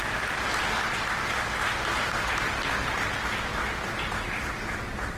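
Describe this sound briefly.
A large audience of seated members of parliament applauding.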